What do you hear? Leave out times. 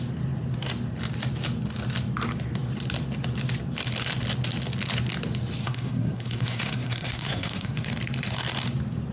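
Crinkling and rustling from handling things off the table.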